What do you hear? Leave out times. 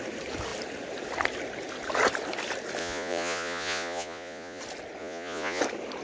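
Shallow creek water flowing and rippling over a stony bed: a steady rush with no break.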